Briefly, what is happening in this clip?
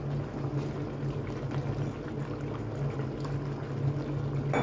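Kitchenware handling at a wok of potatoes being charcoal-smoked.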